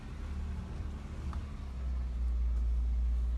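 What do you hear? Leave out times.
Off-road 4x4's engine pulling slowly up a steep rocky climb, heard from inside the cab.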